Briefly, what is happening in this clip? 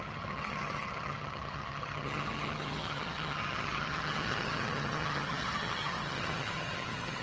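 Heavy fire engine running, a low engine note under a steady rushing hiss of water.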